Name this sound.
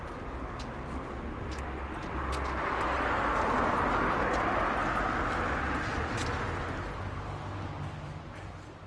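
traffic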